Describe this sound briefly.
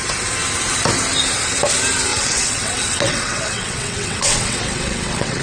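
Butcher's cleaver chopping beef on a round wooden log chopping block.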